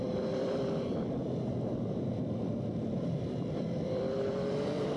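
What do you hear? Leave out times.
Motorcycle engine heard from the rider's own bike, its pitch climbing and falling again and again as it revs through the gears, over a steady rush of wind and road noise.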